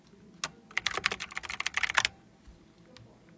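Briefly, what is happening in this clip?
Typing on a computer keyboard.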